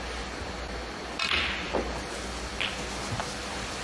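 Snooker balls striking: one sharp, ringing click of ball on ball about one and a half seconds in, then a few fainter knocks as the balls run on, over a hushed arena. This is the black being potted.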